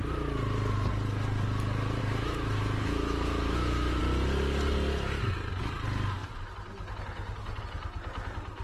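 AKT TT 200 DS's single-cylinder engine pulling the bike along a dirt trail, its pitch shifting with the throttle. About six seconds in, the throttle comes off and the engine drops to a lower, evenly pulsing run.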